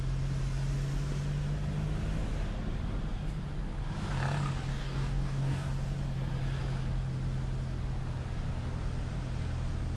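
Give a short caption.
Toyota Hilux Vigo pickup driving, heard from inside the cab: a steady engine drone with tyre and road noise on a wet road.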